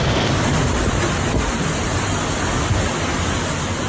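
Hurricane-force wind and heavy rain: a steady rushing noise, with a couple of brief low thumps.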